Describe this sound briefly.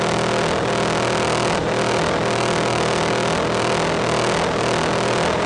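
Motorcycle engine running steadily under loud rushing wind noise, as heard from a moving bike.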